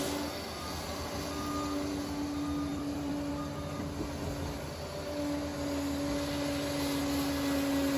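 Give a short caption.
Liebherr PR 746 crawler dozer's diesel engine running steadily under load as it pushes soil with its blade, with a steady whine that wavers slightly in pitch.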